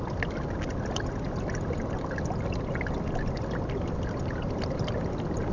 Lithuania, Utena, stream under ice
frozen stream and water running under ice
Utenos apskritis, Lietuva